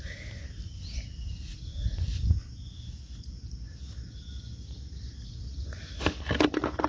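Hands digging and scooping in wet sand, with squelching and scraping, loudest in a cluster of scrapes about six and a half seconds in. A low rumble runs underneath, and faint chirps come now and then.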